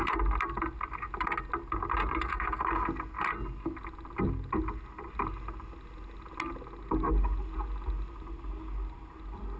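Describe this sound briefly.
Wind buffeting the mast-top camera's microphone in low gusts.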